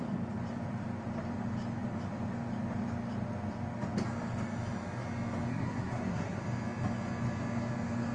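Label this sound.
soft serve machine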